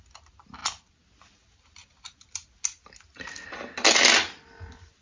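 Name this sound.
screwdriver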